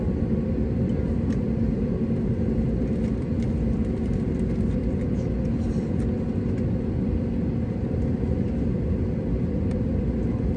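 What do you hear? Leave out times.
Steady cabin noise inside an Airbus A320neo, heard from a window seat: an even low rumble with a constant hum, holding the same level throughout.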